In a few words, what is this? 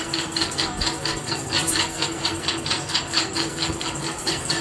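ticking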